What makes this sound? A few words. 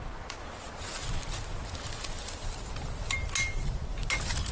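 hand saw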